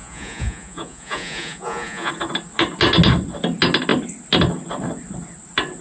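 Metal clicks and clinks of a U-joint cross and a needle-bearing cap being handled and fitted into a drive-shaft yoke by hand. The clicks are loudest in a cluster about three to five seconds in.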